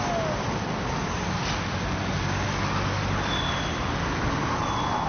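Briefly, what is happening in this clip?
Steady outdoor background noise with a low rumble like road traffic and a constant high-pitched whine over it.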